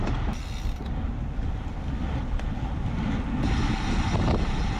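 Wind rushing over the microphone of a handlebar-mounted camera and tyre rumble on asphalt from a road bike riding at speed, with a few short clicks. About three and a half seconds in, the sound turns brighter and hissier.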